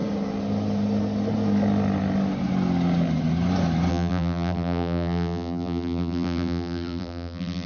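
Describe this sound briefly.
Mitsubishi L300 pickup's engine pulling hard up a rough, steep gravel climb, its pitch wavering.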